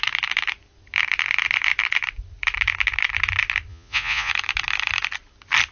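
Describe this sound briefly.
Typing on a Sugar65 mechanical keyboard with HMX Macaron switches, Akko PBT double-shot ASA-profile keycaps and foam-modded case and plate. It is a rapid clatter of keystrokes in runs with short pauses, ending with one separate louder key strike before the sound cuts off.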